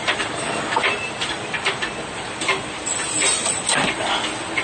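A knife and hands working on a wooden chopping board: a few irregular clicks and knocks, the loudest about four seconds in.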